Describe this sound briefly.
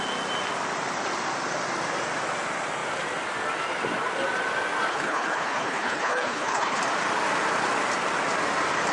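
Steady city street traffic noise: motorbikes and cars running along the road, with a few faint brief high tones.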